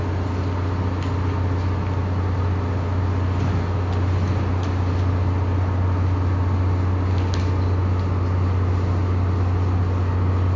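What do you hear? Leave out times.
A steady low machine hum that does not change, with a few faint short clicks at scattered moments.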